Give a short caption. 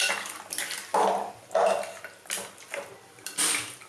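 A metal spoon stirs raw chicken lollipops through a wet, sticky egg-and-spice marinade in a glass bowl. It makes irregular squelching and slapping strokes, and the spoon now and then clinks against the glass.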